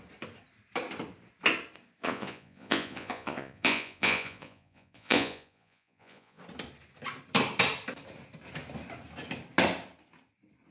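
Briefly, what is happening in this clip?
Plastic trim panel being pried off the inside of an Audi A3 8P tailgate.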